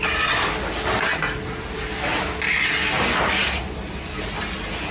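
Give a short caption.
A metal utensil scraping and stirring on a cooking surface in repeated strokes, with sharp metal clinks.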